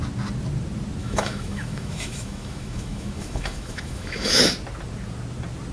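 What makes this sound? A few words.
room tone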